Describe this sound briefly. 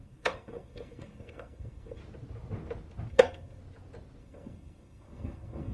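Hard plastic clicks and knocks as print heads are pressed into an HP Designjet 500 plotter's carriage, with light handling sounds between them.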